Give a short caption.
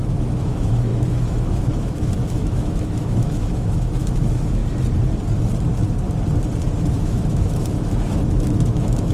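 Cabin sound of a 2024 Volvo XC40 B3's four-cylinder petrol engine pulling away.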